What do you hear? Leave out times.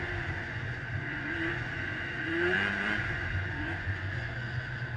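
Snowmobile engine running on the move, its pitch rising and falling over and over as the throttle is worked.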